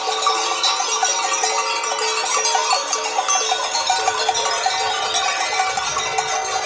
Patmos, Liginou, Griechenland - Ziegenherde
ca. 80 Ziegen mit ihren Glocken.
Juni 2002
Patmos, Greece, June 2002